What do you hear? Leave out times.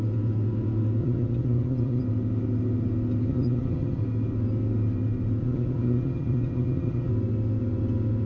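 Tigercat 620 skidder's diesel engine running steadily under load, a deep even drone, while its front blade pushes loose dirt and debris.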